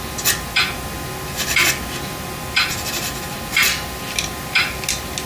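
Steady clock-like ticking, one sharp tick about every second, with a few fainter clicks in between.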